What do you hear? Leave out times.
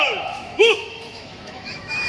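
Badminton rally.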